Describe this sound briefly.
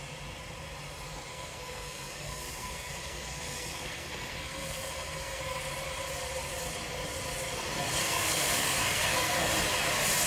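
Bulleid West Country class steam locomotive 34092 'City of Wells' running slowly towards the listener with its train, its steam and running noise slowly growing louder.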